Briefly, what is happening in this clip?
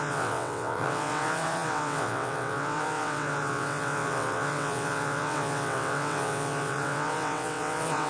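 Chainsaw running at high revs, cutting into a tree.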